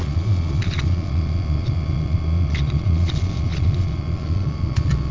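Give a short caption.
Scattered light metallic clicks and clinks as steel and friction plates are lifted out of a motorcycle clutch basket and set down, over a steady low background rumble.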